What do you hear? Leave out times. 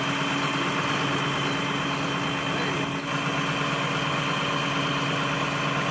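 Fire engine engines running steadily at the fire scene, a constant engine hum with steady tones.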